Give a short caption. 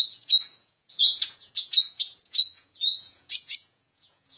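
Cucak ijo mini (a small green leafbird) singing its fighting call as a bird-lure recording.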